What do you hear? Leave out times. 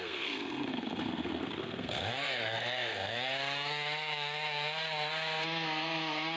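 Stihl MS 382 two-stroke chainsaw running at full throttle while ripping a large log lengthwise into planks, its pitch wavering under the load of the cut.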